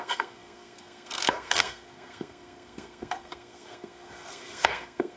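Chef's knife cutting through raw butternut squash and knocking on a plastic cutting board: about four groups of sharp knocks with short pauses between, the loudest a little after four seconds in.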